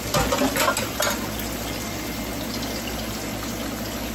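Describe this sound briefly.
Ripe plantain slices frying in oil in a skillet, a steady sizzle.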